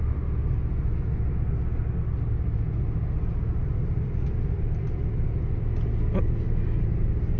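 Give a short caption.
Heavy diesel engine running steadily with a deep, continuous rumble and a faint steady hum.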